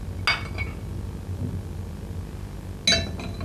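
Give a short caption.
Three short clinks of kitchenware, a utensil knocking against a glass and a pot, each with a brief high ring.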